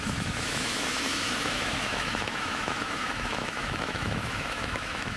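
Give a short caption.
Light rain hissing steadily, with wind buffeting the microphone in low gusts.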